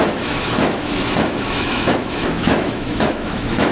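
Metal loaf pan knocked against a towel-covered block, six sharp knocks spaced about half a second apart with a short pause in the middle, over a steady background hiss.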